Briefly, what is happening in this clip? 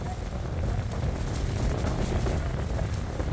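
Strong wind buffeting the microphone.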